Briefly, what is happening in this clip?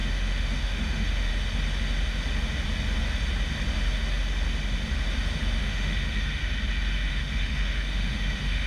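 Bellanca Decathlon 8KCAB's 150 hp Lycoming engine and constant-speed propeller running steadily at high power through the takeoff roll and climb-out, with wind rushing over the outside microphone.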